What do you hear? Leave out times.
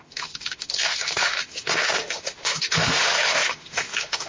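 Packaging of trading-card boxes and packs being handled and torn open: irregular bursts of rustling, crinkling and tearing.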